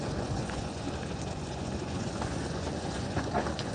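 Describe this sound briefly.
Water at a hard rolling boil in a stainless steel pot, a steady bubbling with faint little pops.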